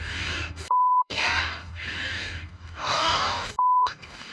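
Censor bleeps: two short steady beeps, about a second in and near the end, blanking out swearing. Between them, excited breathy whispering.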